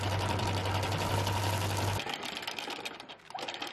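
Newly installed vertical anchor windlass running with a steady motor hum and a rattle of chain links, hauling anchor chain up over the bow roller. The motor stops a little over two seconds in, leaving lighter clinking of chain.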